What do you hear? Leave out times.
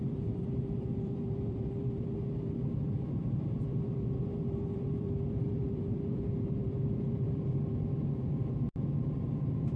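Jet airliner cabin noise in flight: a steady engine drone and rush of air with a constant hum.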